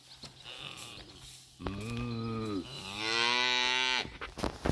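A black-and-white dairy cow mooing once, a long two-part call that falls, then rises and grows louder before it stops. A few sharp clicks follow near the end.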